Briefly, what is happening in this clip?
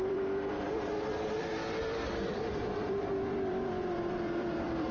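NASCAR late model stock car's V8 engine at racing speed, heard from inside the cockpit.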